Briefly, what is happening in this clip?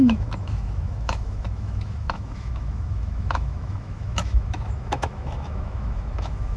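Scattered light clicks and scrapes of hands and hand tools working on intake parts in a car's engine bay, over a steady low rumble.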